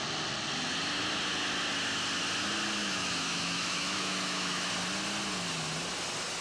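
Modified pulling tractor's engine running flat out under load as it drags the weight sled. The engine note wavers and then drops near the end.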